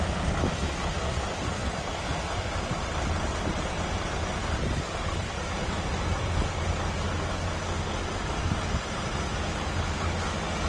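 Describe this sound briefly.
Mercedes-Benz Actros 4140 tipper's V6 diesel engine idling steadily.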